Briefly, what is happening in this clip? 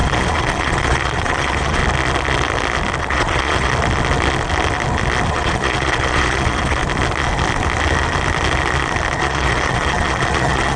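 Steady wind and road noise from a racing bicycle at speed: wind on the microphone over tyre hum and drivetrain whirr.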